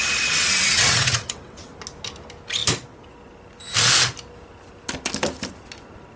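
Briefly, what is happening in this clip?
Cordless drill/driver driving screws into a router's base plate to mount a template-guide adapter.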